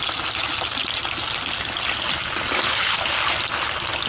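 Paneer cubes frying in hot oil, a steady sizzle with many small crackles and pops.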